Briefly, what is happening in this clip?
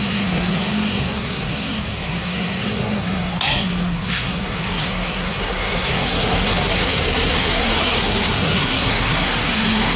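Steady low machinery hum.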